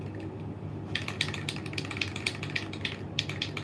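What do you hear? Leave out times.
A Dupli-Color engine enamel aerosol can being shaken, its mixing ball rattling in fast, sharp clicks.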